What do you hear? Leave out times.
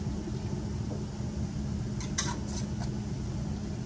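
Metal canning lids and screw rings handled on glass jam jars: a few light clicks and clinks.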